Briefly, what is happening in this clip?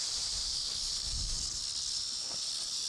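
A pan full of live cicadas buzzing, a steady high-pitched hiss that slowly fades as the insects die in hot water.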